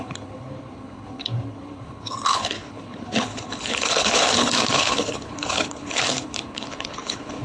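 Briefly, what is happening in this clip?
Close-up crunching and chewing of a crisp fried dried-macaroni snack (makaroni kering), eaten piece by piece: irregular crisp crunches with quiet gaps between bites.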